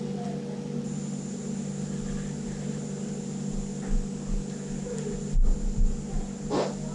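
A steady low hum, with several dull low thumps on the tabletop between about three and a half and six seconds in, the loudest about halfway through, and a short sharper knock just after them.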